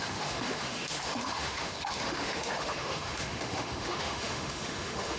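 Water lapping and trickling against a concrete bridge abutment, with scattered small clicks.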